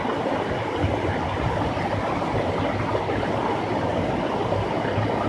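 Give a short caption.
Small waterfall cascading down a rock ledge into a pool: a steady, even rush of falling water.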